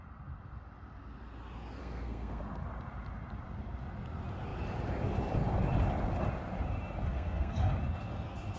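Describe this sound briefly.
Road vehicles driving over a level crossing.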